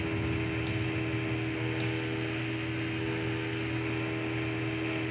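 Steady low electrical hum and hiss of room tone picked up by a computer microphone, with three faint sharp clicks spread through it.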